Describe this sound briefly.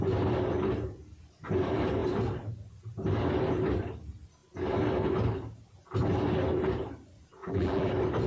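Samsung washing machine agitating a wash load.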